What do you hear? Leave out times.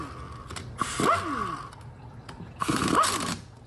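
Pneumatic impact wrench loosening transmission oil pan bolts. It runs in about six short bursts, each with a rush of air and a falling whine as the motor spins down after the trigger is released.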